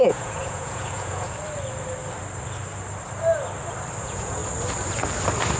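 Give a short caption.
Steady high-pitched insect chorus.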